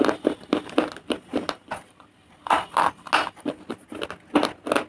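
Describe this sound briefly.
A person chewing brittle pieces of grey stone.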